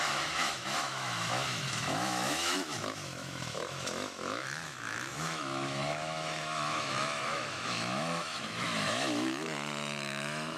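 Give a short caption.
Enduro motorcycles revving hard as they ride through the course, engine pitch climbing and dropping over and over with the throttle and gear changes.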